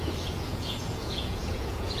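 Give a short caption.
Indian peafowl calling.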